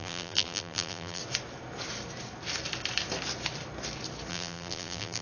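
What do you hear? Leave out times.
Thin book-page paper crinkling as punched flower layers are scrunched between the fingertips: a faint, irregular scatter of small crackles and rustles.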